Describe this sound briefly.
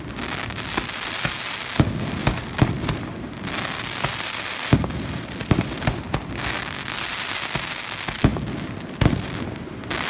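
Aerial fireworks display.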